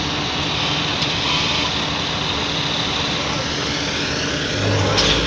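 Hook-lift skip truck's diesel engine running steadily, with a steady hum. The engine grows louder with a low rumble in the last second.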